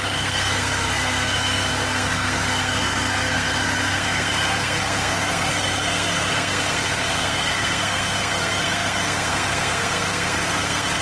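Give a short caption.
Fiat 640 tractor's four-cylinder diesel engine running steadily while hauling a fully loaded sugarcane trailer.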